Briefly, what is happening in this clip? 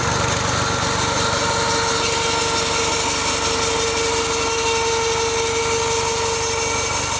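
Massey Ferguson 241 tractor's three-cylinder diesel engine running steadily, driving a PTO-mounted alternator that powers a submersible borewell pump, with a steady tone above the engine's hum.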